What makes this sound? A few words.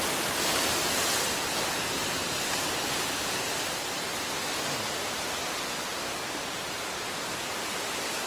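ocean surf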